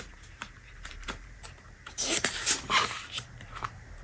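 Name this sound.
paper pages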